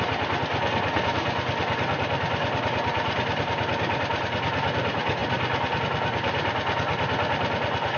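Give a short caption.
Small wooden fishing boat's engine running steadily at low trolling speed, an even unchanging hum.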